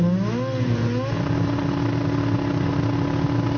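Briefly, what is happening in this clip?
Peugeot 207 S2000 rally car's 2.0-litre naturally aspirated four-cylinder engine idling.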